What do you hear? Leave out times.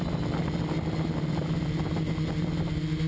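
Quadcopter's electric motors and propellers humming loudly, heard from a camera mounted on the frame.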